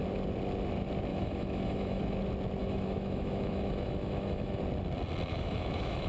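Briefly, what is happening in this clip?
The engine of a Spacewalker radio-controlled model plane running in flight, heard close up from a camera mounted on the plane.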